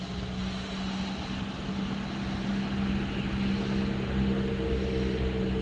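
An engine droning steadily, growing louder from about halfway through.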